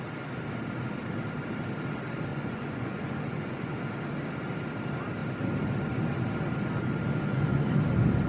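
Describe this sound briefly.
Jet airliner cabin noise heard from a window seat in flight: a steady rush of airflow and engine drone with a thin steady whine.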